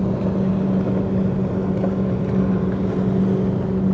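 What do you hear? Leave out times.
A steady engine drone: one constant low hum that holds its pitch throughout, over a low background rumble.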